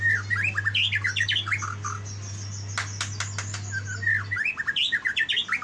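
White-rumped shama (murai batu) singing: two rapid phrases of quick whistled notes, one at the start and one near the end, with a run of sharp clicks between them. A steady low hum sits underneath and stops about three-quarters of the way through.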